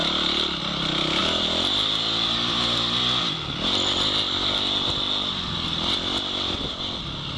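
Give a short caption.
Dirt bike engine revving up and down over and over as the rider accelerates, shifts and rolls off along a rough off-road track, heard from a helmet-mounted camera over a steady hiss.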